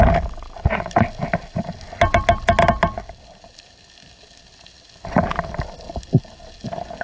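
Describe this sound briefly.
Underwater sound heard through a housed action camera: a scattering of sharp clicks and knocks.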